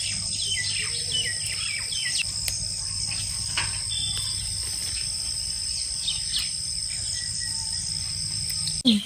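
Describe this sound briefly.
Rural garden ambience: many small bird chirps and calls over a steady high-pitched whine and a low rumble.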